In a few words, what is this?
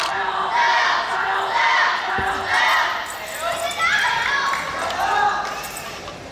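crowd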